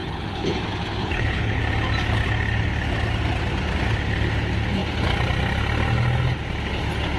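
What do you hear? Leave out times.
Swaraj 735 FE tractor's three-cylinder diesel engine labouring under load as it hauls a fully loaded sand trolley through soft, rutted sand, its note rising and falling repeatedly with the throttle.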